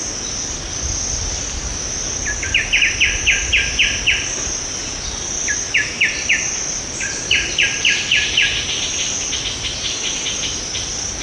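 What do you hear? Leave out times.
Insect chorus: a steady high-pitched buzzing drone.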